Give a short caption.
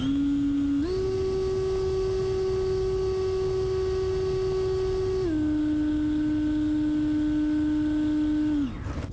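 Onboard sound of an FMS Futura 80mm 6S electric ducted-fan jet in low flight: air rushing past the camera together with fan noise.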